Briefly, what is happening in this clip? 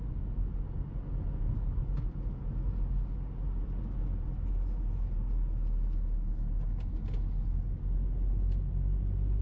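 Cabin sound of a BMW X3 F25 2.0d on the move: a steady low rumble of the four-cylinder diesel engine with tyre and road noise.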